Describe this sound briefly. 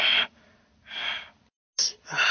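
A loud hissing whoosh, like a jet taking off, as the Iron Man figure flies away.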